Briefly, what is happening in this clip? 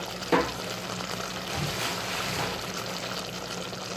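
Chicken heart and vegetable stew simmering in its pot: a steady hiss of cooking sauce over a low hum.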